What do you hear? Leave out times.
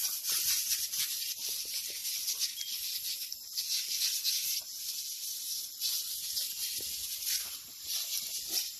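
Gloria backpack sprayer's wand nozzle hissing steadily as it sprays a liquid treatment over plants.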